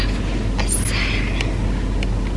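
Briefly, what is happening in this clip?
Soft, whispered-sounding speech in short broken fragments over a steady low rumble of a car cabin.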